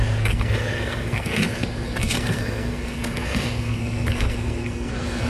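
Footsteps on a concrete tile roof, with short irregular knocks and clacks as loose tiles shift underfoot, over a steady hiss and faint low hum.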